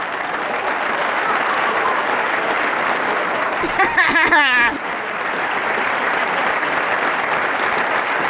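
A large crowd applauding and cheering, a steady wash of clapping that fades in at the start. About three and a half seconds in, a single loud, wavering cry rises above it for about a second.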